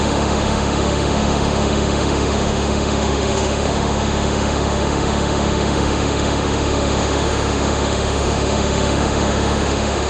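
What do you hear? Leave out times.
Minibike engine running steadily at cruising speed on the road, its note holding even.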